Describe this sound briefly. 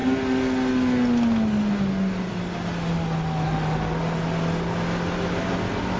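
Honda Civic Type R EP3's 2.0-litre four-cylinder engine heard from inside the cabin at speed.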